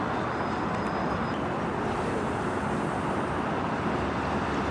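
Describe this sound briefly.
Busy street traffic dominated by double-decker bus engines.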